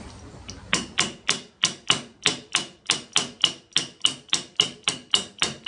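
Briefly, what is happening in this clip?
Small hammer tapping a steel cam timing sprocket home onto the camshaft.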